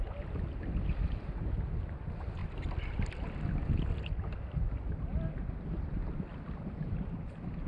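Wind buffeting the microphone in an uneven low rumble, with choppy sea water washing against a kayak's hull.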